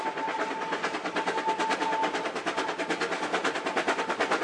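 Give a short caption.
Two Vale of Rheidol narrow-gauge steam tank locomotives working a train double-headed.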